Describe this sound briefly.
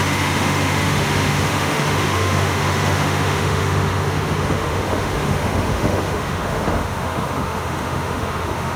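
John Deere 9450RT track tractor pulling a tillage implement through standing sweet clover.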